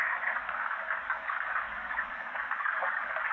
Utena, Lithuania, evening underwater
quiet autumn evening. hydrophone
Utenos apskritis, Lietuva, 24 September 2019